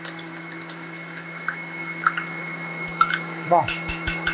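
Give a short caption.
Electric kitchen robot (stand mixer) running at a steady speed with an even whine, beating a cream-cheese cheesecake filling, with a few clinks of utensils against the bowl.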